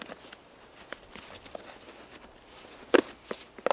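Scattered light clicks and knocks: a few small ones early, the sharpest about three seconds in, and a quick pair near the end.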